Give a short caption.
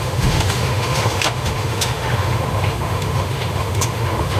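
Hwazhak pellet stove running: a steady low fan hum with scattered crackles and clicks from the fire.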